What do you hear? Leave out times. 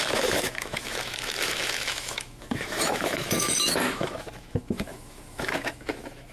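Hands handling metal fuel-line fittings and parts.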